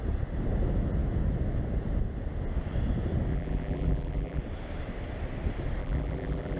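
Steady loud rushing noise: water discharging below the dam churning the river, mixed with wind buffeting the microphone.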